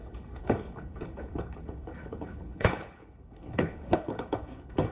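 Plastic push-pin clips of a Cadillac STS inner door panel popping out of the door as the panel is pulled off by hand: a series of sharp snaps and knocks, the loudest about three seconds in.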